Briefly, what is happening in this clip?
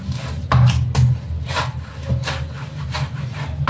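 Hands kneading dough in a steel bowl: irregular soft slaps and knocks as the dough is pressed and folded, with a few louder thumps against the bowl.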